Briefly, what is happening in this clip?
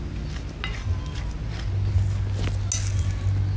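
A spoon clicking and scraping against a ceramic bowl while a soft mashed mixture is stirred, over a low hum.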